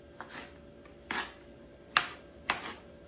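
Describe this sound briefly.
Kitchen knife chopping a block of tempeh on a wooden cutting board: about five sharp chops at uneven spacing, over a faint steady hum.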